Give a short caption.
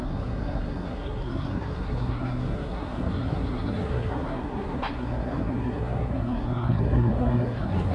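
City street traffic at an intersection: car engines running with a steady low hum, and cars passing.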